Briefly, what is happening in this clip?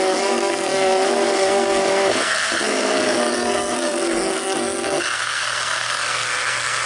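Dremel rotary tool running at high speed, its small wheel grinding a groove along a crack in a plastic tail light lens: a steady whine over a gritty hiss.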